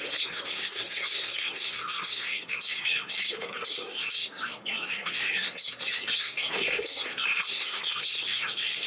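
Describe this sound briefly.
A flock of budgerigars chattering and squawking without a pause, a dense overlapping mix of quick chirps and calls.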